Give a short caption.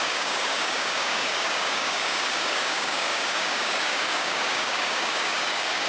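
Mountain torrent rushing down a series of small cascades over boulders: a steady, even roar of white water.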